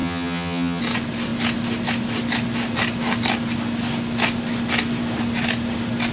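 Orange-handled Fiskars fabric scissors snipping through cotton, a dozen or so quick irregular cuts starting about a second in, as the seam allowances of a sewn shirt collar are trimmed to cut bulk. A steady low hum runs underneath.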